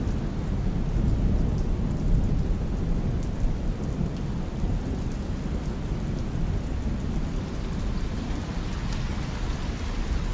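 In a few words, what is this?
rain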